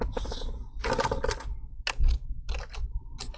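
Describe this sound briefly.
Scattered small clicks and taps of a spudger and fingers working at a laptop's CPU fan and its cable connector.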